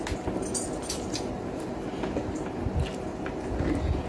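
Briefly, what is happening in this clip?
A person eating vegetable lo mein: wet chewing and mouth sounds, with scattered sharp clicks of chopsticks on the plate.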